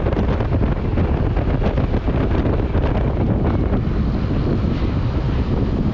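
Wind buffeting the microphone: a steady rumble with no speech.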